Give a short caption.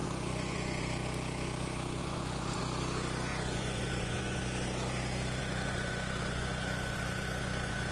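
Honda-engined Black Max 7,500-watt gasoline portable generator running steadily.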